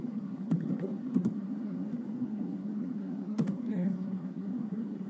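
Computer keyboard keys being typed in two short clusters, a handful of keystrokes about a second in and a couple more near four seconds, over a steady low hum.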